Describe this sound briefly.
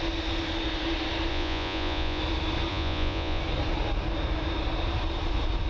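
Boeing 787-9's GEnx-1B turbofan engines at taxi power: a steady engine whine, with one mid-pitched and one high-pitched tone held over a low rumble, as the airliner taxis past.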